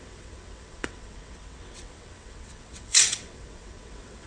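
Metal clicks from a Luger LP08 pistol's toggle assembly as its axle pin is pushed out by hand: a faint click about a second in and a sharp, much louder click about three seconds in.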